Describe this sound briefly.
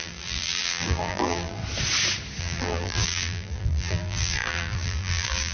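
Broom sweeping a wet concrete floor.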